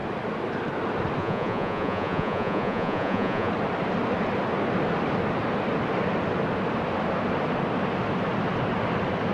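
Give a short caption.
Steady rushing roar of a large waterfall, an even wash of falling water that neither rises nor falls.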